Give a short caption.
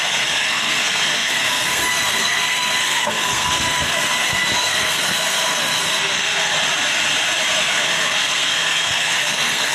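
Sawmill saw running and cutting white meranti boards fed through on a roller table: a steady high-pitched whirr and hiss.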